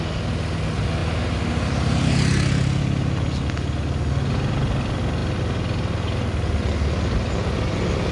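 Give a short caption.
Small motorcycle engines running steadily, with several motorcycles and scooters passing by one after another, each swelling and fading.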